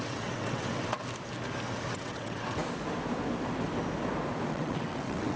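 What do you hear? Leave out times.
Factory machinery clattering over a low steady hum, with tennis-ball cans knocking on a rotary canning line.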